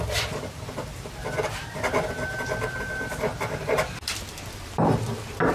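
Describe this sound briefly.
Dip pen nib scratching across paper in short strokes of cursive handwriting.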